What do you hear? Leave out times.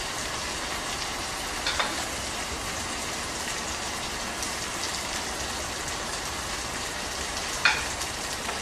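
Mushrooms in vegetarian oyster sauce frying in a clay pot: a steady sizzle.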